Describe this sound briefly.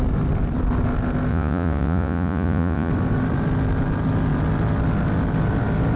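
Yamaha MT-07 parallel-twin engine running steadily at highway speed in sixth gear, its drone mixed with heavy wind rush on the microphone.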